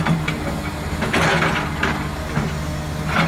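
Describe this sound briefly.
Komatsu PC300 hydraulic excavator's diesel engine running steadily under load.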